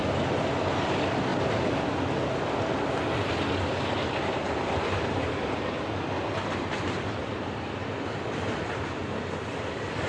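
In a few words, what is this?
freight train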